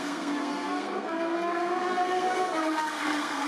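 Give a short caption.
Several Moto2 bikes' Triumph 765 cc three-cylinder engines running at once at different pitches, held at raised revs with small rises and dips as the riders line up for practice starts.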